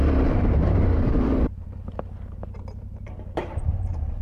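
Yamaha Ténéré 700's parallel-twin engine running under way on a dirt track, with wind and riding noise. Under two seconds in it cuts off abruptly to a much quieter low rumble with a few scattered light ticks.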